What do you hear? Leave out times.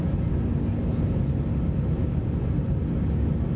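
Steady engine and airflow noise heard inside the cabin of an Airbus A320-200 in flight, with its CFM56-5B turbofans running and a constant low hum.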